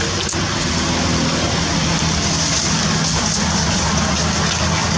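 A steady low engine hum, slowly getting a little louder, with a few sharp clicks over it.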